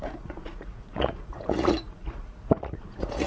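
A person drinking from a large bowl tipped up to the mouth: a run of separate gulping and slurping sounds, coming irregularly a few times a second.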